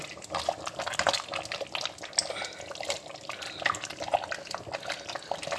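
Soup simmering in a stainless steel pot while it is stirred with a wooden spoon: a steady stream of wet bubbling pops and small clicks.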